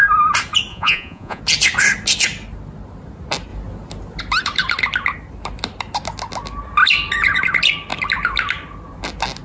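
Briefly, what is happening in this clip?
Pet budgerigar chattering in short bursts of chirps, warbles and clicks.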